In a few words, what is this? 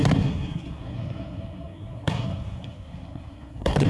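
fireworks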